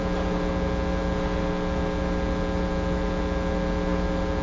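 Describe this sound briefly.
Steady electrical mains hum in the sound system, a buzz of several constant tones over faint hiss, with a few faint clicks.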